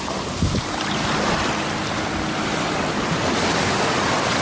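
Small surf waves washing up over the sand at the water's edge, swelling a little louder near the end.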